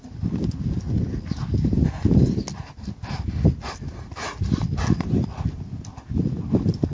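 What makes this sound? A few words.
horse hooves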